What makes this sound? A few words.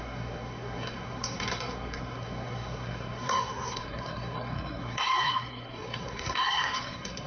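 mixing bowl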